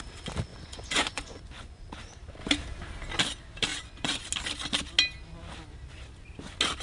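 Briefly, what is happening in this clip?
Wood being worked with a hand tool.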